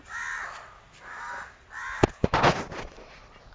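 A bird calling four times, evenly spaced about three-quarters of a second apart, followed by a few sharp knocks about two and a half seconds in.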